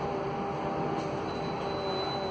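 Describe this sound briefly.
Scania K280 bus heard from inside the passenger cabin: its Scania DC09 five-cylinder diesel and ZF Ecolife automatic gearbox run with a steady rumble. A few whining tones drift slightly in pitch over the top.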